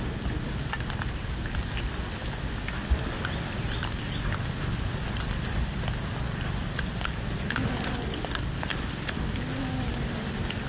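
Cat chewing raw fish, crunching it with scattered sharp clicks, the loudest cluster about six and a half to eight and a half seconds in, over a steady background hiss.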